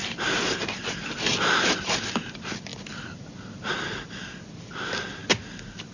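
A person panting heavily, a string of hard breaths about one a second, with a few sharp clicks or knocks near the end.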